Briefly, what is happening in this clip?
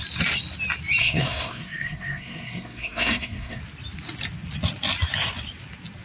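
Insects droning in a steady high-pitched chorus.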